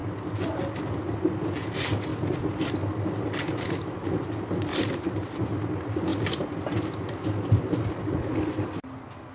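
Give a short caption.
Dry onion skins crackling and rustling as onions are peeled by hand with a knife, the blade scraping the skins.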